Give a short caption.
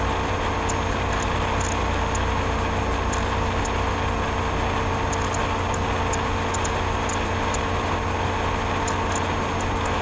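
Steady low electrical hum with faint, irregular small ticks scattered through it.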